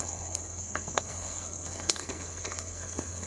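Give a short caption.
Steady high-pitched drone of insects, with a few scattered sharp clicks.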